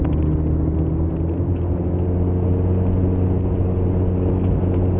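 Motorcycle engine running at a steady cruising speed, its note holding level, with road and wind noise.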